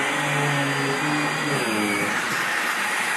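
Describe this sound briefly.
Dyson upright vacuum cleaner running with its cleaner head on couch upholstery, sucking up dog hair, the pitch of its drone wavering up and down.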